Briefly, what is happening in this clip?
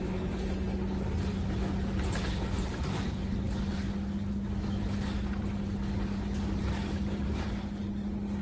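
Interior noise of a Scania K230UB city bus under way, with its five-cylinder diesel engine and low road rumble running steadily.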